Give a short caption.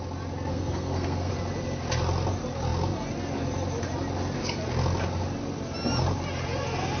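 JCB backhoe loader's diesel engine running steadily as its bucket pushes down a brick-and-concrete structure, with scattered knocks and crumbling of breaking masonry.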